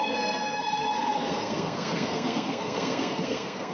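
A passenger train passing close at speed: the locomotive's horn sounds, dropping slightly in pitch as it goes by, and stops about one and a half seconds in. The rush and clatter of the coaches running past follows.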